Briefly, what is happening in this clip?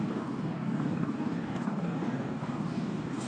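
Steady low rumble of running machinery, with a few scattered knocks and clicks.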